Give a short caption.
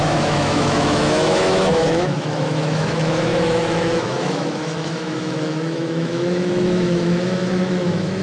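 Engines of several small cars in a mini-car demolition derby, revving hard at once, their pitches rising and falling and overlapping, over a rough haze of noise from the cars on the dirt.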